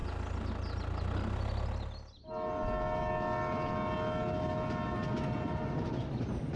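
A tractor engine running steadily, then about two and a half seconds in a train horn sounds one long blast of several notes together, lasting about three and a half seconds over the rumble of a running train.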